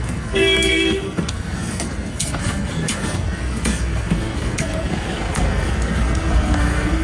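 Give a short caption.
Steady rumble of street traffic.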